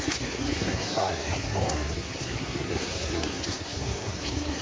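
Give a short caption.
Low rumble of wind buffeting a handheld phone's microphone, mixed with car engines and traffic around a parking lot, with scattered clicks and faint voices now and then.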